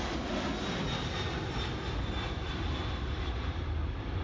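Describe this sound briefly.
Eva Air Cargo Boeing 747-400 freighter's four jet engines at takeoff power as it climbs out and passes overhead.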